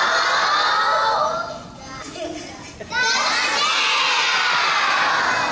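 A large group of children shouting together in two long, drawn-out bursts, with a short break about one and a half seconds in.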